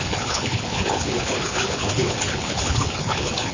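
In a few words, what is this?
rain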